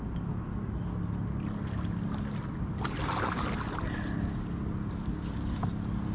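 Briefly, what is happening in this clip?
Small boat's motor running steadily as the boat moves along the river.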